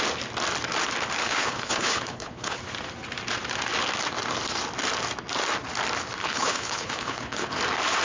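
Butcher paper crinkling and rustling in irregular bursts as it is folded and tucked tightly around a brisket.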